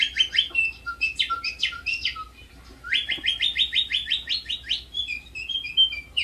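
A man doing bird-call imitations: a string of rapid, high chirping trills and whistled notes, changing from one call to another several times, with a long fast trill in the middle and another near the end.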